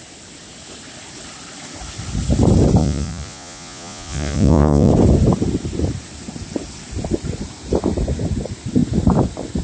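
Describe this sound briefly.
Wind buffeting the microphone in irregular gusts.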